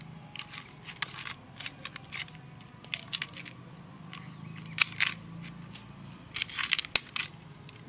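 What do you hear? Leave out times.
Hands mixing fishing bait in a steel plate: fingers scraping and clinking against the metal in irregular bursts.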